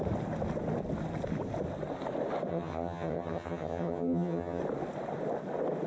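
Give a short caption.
Lake water splashing and sloshing as a horse and a man wade through the shallows.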